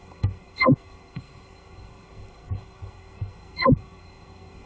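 Two sharp thumps about three seconds apart, each with a quick downward sweep in pitch, between a few softer low knocks over a steady electrical hum.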